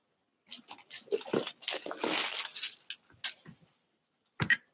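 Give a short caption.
Plastic shrink wrap crinkling and tearing in bursts as it is pulled off a cardboard box.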